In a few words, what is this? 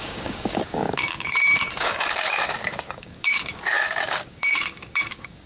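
pouring drink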